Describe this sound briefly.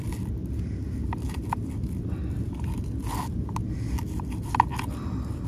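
Fillet knife scraping along a fish fillet on a plastic cutting board as the skin is cut away, heard as scattered short scrapes and clicks over a steady low rumble.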